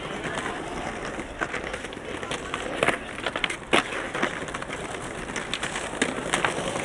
Tempelhofer Feld, Berlin - skater area
skaters practising on former Berlin Tempelhof airport, at a designated area which seems to be quite popular
(Sennheiser Ambeo headset / ifon SE)